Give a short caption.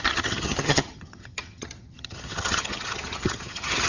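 A padded mailer envelope being handled and opened, its plastic crinkling and rustling unevenly.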